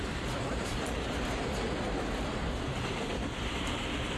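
A JR West 223 series 2500 subseries electric train (unrenovated, Hitachi IGBT drive) running: a steady rumble of wheels on rail with a few faint clicks.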